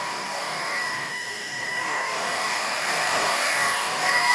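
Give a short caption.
Electric motor and gearbox of an RC scale Land Rover Defender 110 whining as it drives, towing a boat trailer across a wooden floor.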